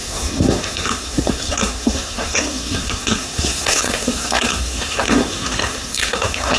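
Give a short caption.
Chewing and biting into soft, thick s'more cookies topped with toasted marshmallow.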